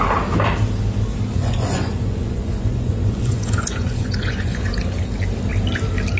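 Chilled water poured from a glass jug into a small glass mug of powdered sharbat premix: a faint trickle with light splashing and drips, after a light knock about half a second in.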